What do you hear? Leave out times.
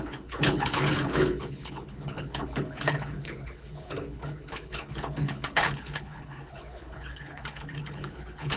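Hands working at a boiler's metal control box and its wiring, giving irregular clicks, taps and rattles of metal and plastic as wires and a thermostat sensor are pulled out of their clips.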